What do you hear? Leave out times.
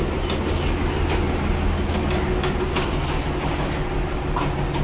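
Hero Xtreme 200 motorcycle's single-cylinder engine idling steadily.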